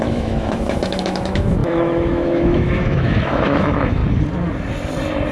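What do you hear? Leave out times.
Rally car engines on a gravel stage.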